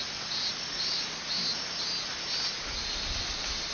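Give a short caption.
Insects chirping.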